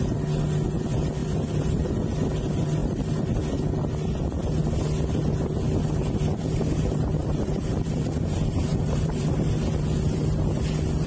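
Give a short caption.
Engine of a motorised river boat running at a steady speed under way, with a steady low hum. Wind buffets the microphone throughout.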